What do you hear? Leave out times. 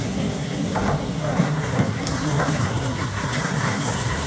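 Hitachi Zaxis 130 excavator's diesel engine running steadily as it works, with scattered knocks, scrapes and clatters of broken concrete rubble in its bucket.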